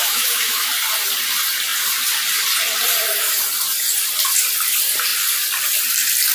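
A steady, even hiss with no distinct knocks or clicks.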